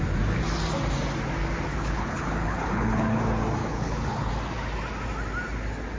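City street traffic: road noise from a car passing, swelling about two and a half seconds in.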